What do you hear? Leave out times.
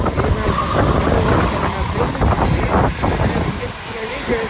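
InterCity train hauled by an electric locomotive passing through the station, with a loud, uneven rumble and clatter of wheels on the rails. Wind buffets the microphone.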